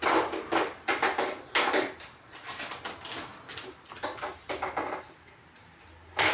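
A dog whining and whimpering in short, irregular bursts.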